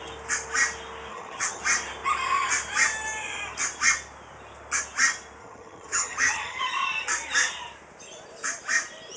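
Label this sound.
chicken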